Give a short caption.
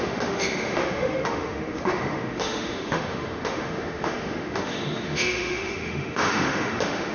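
Badminton racket hitting shuttlecocks in a fast feeding drill.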